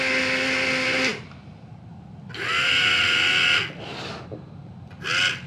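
Small yellow plastic DC gear motors of a hobby robot car spinning its wheels in the air under radio remote control: a whine that climbs in pitch as the motors spin up. One run of about a second and a half and another of just over a second, then two short bursts near the end.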